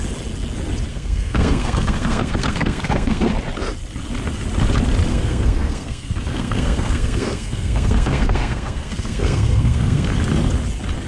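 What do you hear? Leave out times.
Mountain bike ride down a rough trail: wind rushing over the microphone, swelling and fading, with frequent rattles and knocks from the bike over bumpy ground.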